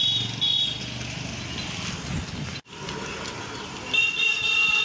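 A vehicle horn honking twice over street noise: one blast ending about a second in, another near the end.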